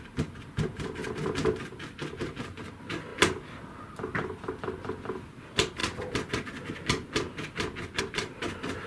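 Paintbrush dabbing and stippling acrylic paint onto gesso-coated paper taped to a board: irregular light taps, several a second, with a sharper knock about three and a half seconds in and a quicker run of taps in the second half.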